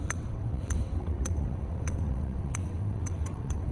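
Small orange plastic ball bouncing down concrete stairs, heard as about seven light, sharp clicks at irregular intervals over a low steady rumble.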